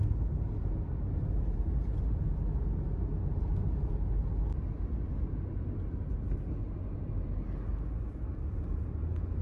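Steady low rumble of road and engine noise inside the cabin of a moving Toyota Noah minivan cruising along the road.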